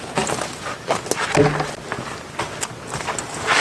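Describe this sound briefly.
A dog digging in loose forest soil, scratching and scattering dirt.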